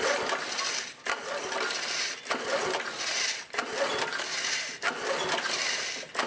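Recoil starter of a Tecumseh TVS105 L-head lawn mower engine pulled six times in quick succession, about one pull every second and a bit. Each pull is a click and then a whir of the rope as the engine turns over. The engine doesn't fire because it is being cranked for a compression test, with the spark plug out and a compression gauge in the plug hole.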